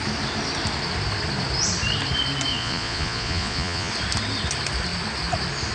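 Forest ambience: a steady high insect drone, with a short bird call about two seconds in, over a low rumble.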